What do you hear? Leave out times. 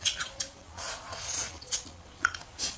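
A person chewing and eating with chopsticks.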